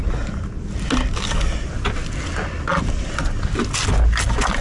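Bait fish being cut up on a bait board: scattered sharp knocks and clicks, coming thick and fast in the last second, over a steady low rumble.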